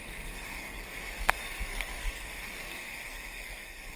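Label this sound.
water rush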